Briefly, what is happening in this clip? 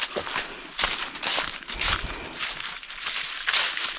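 A hiker's footsteps on a forest trail: a continuous run of short, crunchy, rustling steps.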